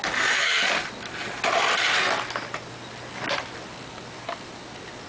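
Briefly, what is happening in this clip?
Toy remote-control car driving in short spurts across carpet and a blanket: three longer bursts of rubbing noise, with scattered knocks in between.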